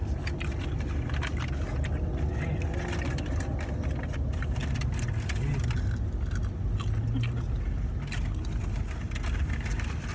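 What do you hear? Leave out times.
Steady low rumble of a car's engine running, heard inside the cabin, with scattered small clicks and crackles of chewing and of fingers handling food packaging.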